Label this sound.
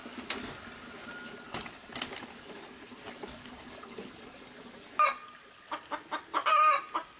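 chicken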